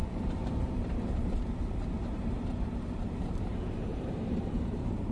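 Maruti Suzuki Alto car driving: steady engine and road rumble, heaviest in the low end, with faint steady engine tones. It cuts off suddenly near the end.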